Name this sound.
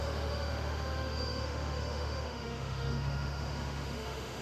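bulldozer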